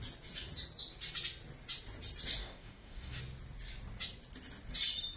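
Caged red siskins chirping: short, high chirps and whistled notes at irregular intervals.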